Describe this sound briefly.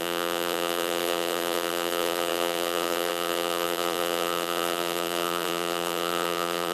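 Philips Senseo coffee maker's pump running through a two-cup brew cycle: a steady hum over the splashing trickle of water pouring from the spout into a glass.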